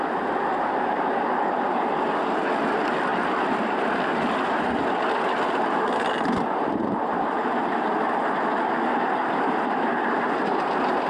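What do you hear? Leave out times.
Miniature ride-on railway train running along its track: a steady rumble of the wheels on the rails.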